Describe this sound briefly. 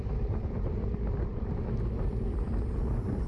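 Steady wind noise rushing over a bike-mounted camera's microphone as a road bike rides at about 40 km/h.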